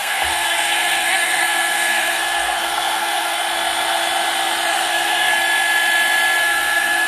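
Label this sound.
hair dryer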